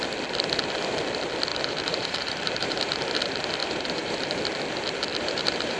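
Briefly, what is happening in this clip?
Motorcycle underway at road speed: steady wind rush over the bike-mounted microphone mixed with the engine's drone and tyre noise, holding even throughout.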